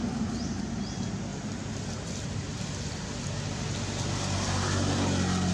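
Steady engine hum of a motor vehicle, growing louder over the last couple of seconds.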